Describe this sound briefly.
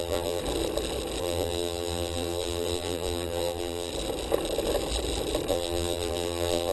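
Steady rumble and rattle of a road bike rolling over rough asphalt, the road vibration picked up through a handlebar-mounted camera.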